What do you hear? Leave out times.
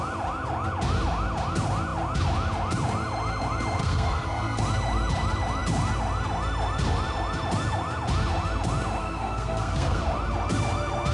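Police-style siren, a fast yelp of quickly repeating rising sweeps, over a steady beat and deep bass, as in a TV programme's closing sound bed.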